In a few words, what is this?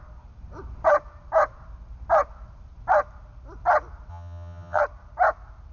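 dog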